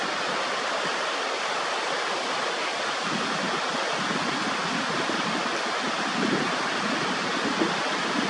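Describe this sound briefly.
Steady rushing noise of flowing water.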